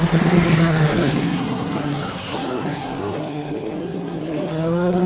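Vintage two-stroke scooter engine running and revving, its pitch sinking about halfway through and climbing again near the end.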